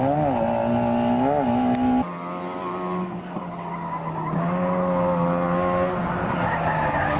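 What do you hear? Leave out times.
Rally car engines revving hard, the pitch climbing and dropping sharply with each lift and gear change.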